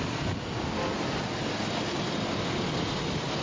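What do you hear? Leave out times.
Passing road traffic: a car goes by.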